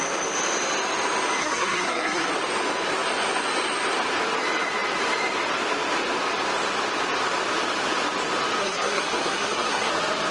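R142A subway train pulling into the station and slowing to a stop: a steady, loud run of wheels on rail with faint high squeals early on. A tone rises near the end.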